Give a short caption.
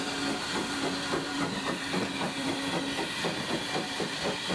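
Saddle tank steam locomotive running along the line, heard from on board: a steady hiss of steam with the clatter of wheels on the rails.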